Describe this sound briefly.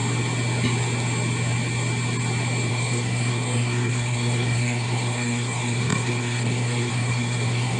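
Steady low electrical hum with a faint constant high whine, unchanging throughout: the background drone of running bench equipment.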